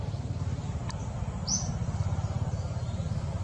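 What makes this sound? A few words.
bird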